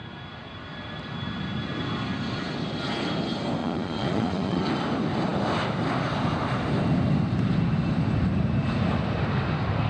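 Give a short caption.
Bombardier CRJ regional jet on its takeoff roll and climb-out.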